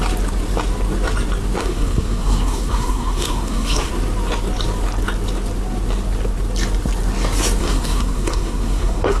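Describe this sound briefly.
Close-miked chewing and mouth sounds of someone eating a mouthful of rice and food by hand.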